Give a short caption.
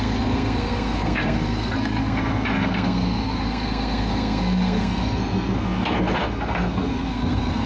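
Caterpillar backhoe loader's diesel engine running steadily while its rear digger bucket works in a trench, with a few sharp knocks.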